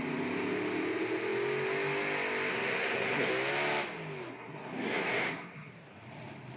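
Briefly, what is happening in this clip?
Multi-engine modified pulling tractor running flat out under load, its pitch climbing steadily.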